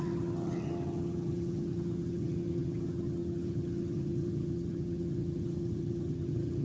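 Electric organ holding a low sustained chord, with a few higher notes dying away in the first second. From about five seconds in, the lowest notes take on a fast pulsing.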